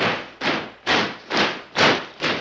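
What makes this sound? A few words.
footsteps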